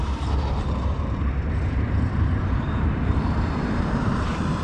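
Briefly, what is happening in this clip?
Arrma Fury 2WD short course RC truck running flat out on a top-speed run with its stock 2S LiPo battery.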